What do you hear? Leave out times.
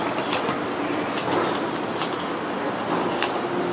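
Strips of notebook paper being folded over each other by hand: faint rustling and crinkling with small scattered clicks.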